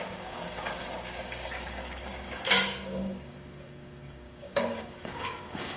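Gasoline pouring from a metal safety can through its built-in funnel into a small engine's fuel tank, a steady trickle for about the first half. Then two sharp knocks about two seconds apart, followed by a few small clicks.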